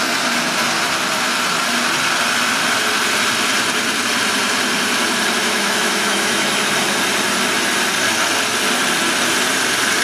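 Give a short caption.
Myford ML7-R lathe running while a twist drill bores into a spinning metal workpiece.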